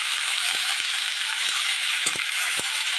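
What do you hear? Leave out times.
Cluster beans frying in hot oil in a stainless steel kadai.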